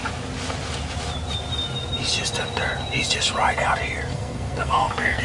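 Hunters whispering in a few short, hushed bursts, over a faint steady hum.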